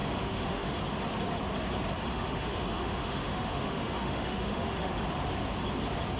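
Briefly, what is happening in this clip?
John Deere combine running with its header and cross auger turning: a loud, steady machine noise close by that does not change.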